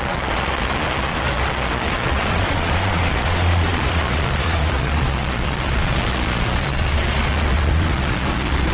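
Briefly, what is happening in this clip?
Steady rushing noise of a bicycle being ridden through rain on a wet road: tyre hiss and wind on the microphone, with road traffic alongside.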